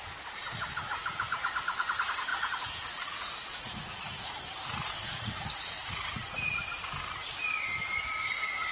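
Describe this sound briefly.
Bird chorus of assorted songbirds: short chirps, buzzy trills and whistled glides repeating on and off, over a steady hiss and a high, evenly pulsing tone.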